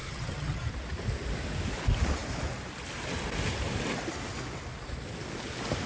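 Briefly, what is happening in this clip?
Small waves washing over the rocks at the shore, with wind buffeting the microphone in gusts.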